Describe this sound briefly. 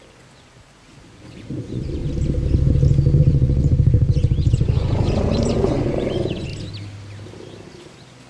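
An African savannah elephant's low rumbling call.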